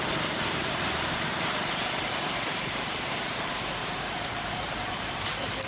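Steady rushing outdoor noise, easing slightly, with two short sharp clicks near the end.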